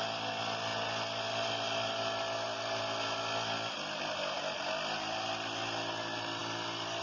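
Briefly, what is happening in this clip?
Stihl BR 600 backpack blower's 4-MIX engine running, its pitch dipping as the throttle is eased off and rising again several times, with air rushing from the blower tube.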